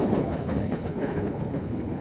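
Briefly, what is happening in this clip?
Passenger train running at speed: a steady rumble of the carriage, with the wheels clicking over rail joints now and then (clickety-clack).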